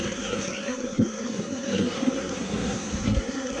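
Honeybees buzzing over the open frames of a hive, a steady hum, with a single sharp knock about a second in.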